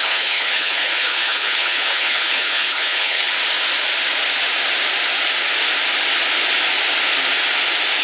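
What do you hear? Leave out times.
Waterfall: a loud, steady rush of falling water that does not change.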